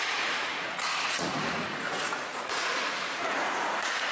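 Ice hockey play: a steady scraping hiss of skates on the ice, broken by about five sharp knocks of sticks and puck, one of them a deeper thud.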